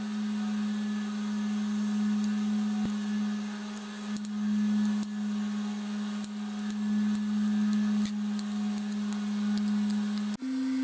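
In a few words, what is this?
hum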